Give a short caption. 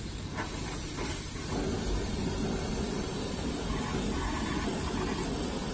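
Glassblower's bench torch flame hissing steadily as glass is worked in it.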